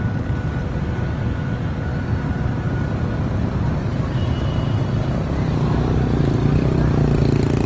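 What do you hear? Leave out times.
Steady din of road traffic, the mixed running of many vehicle engines.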